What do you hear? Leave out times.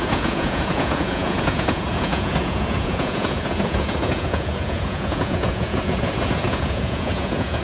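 Freight train cars (tank cars and covered hoppers) rolling past close by, with a steady sound of wheels running on the rails.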